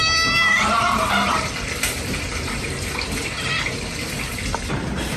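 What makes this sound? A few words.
cat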